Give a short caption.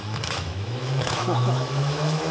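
Rally car engine running hard at full throttle on a stage.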